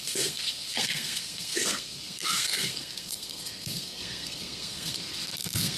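Wooden spatula stirring and scraping fried chicken in a wide metal pan, a run of scraping strokes through the first half. It is followed by a few sharp clicks, the loudest near the end.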